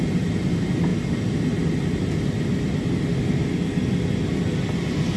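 Steady cabin noise of an Airbus A320 airliner in flight: an even, low rush of engine and airflow noise heard from inside the cabin, with a faint steady high whine.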